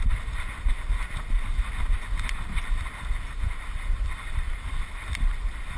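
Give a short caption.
Wind buffeting the microphone in uneven gusts, over a steady hiss, with a few faint sharp clicks.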